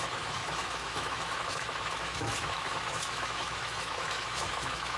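Chicken wings deep-frying in a pot of hot oil: a steady bubbling sizzle with scattered crackles, as the wings are nearly done. A single sharp knock about two and a half seconds in.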